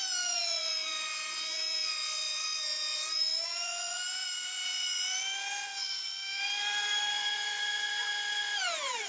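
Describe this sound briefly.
Makita electric hand planer, mounted upside down as a jointer, whining at full speed.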